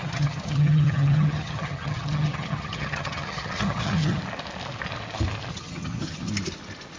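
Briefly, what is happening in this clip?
Pork frying in a wok of bubbling fat, a steady faint sizzle. A few short, low voice-like sounds rise over it now and then.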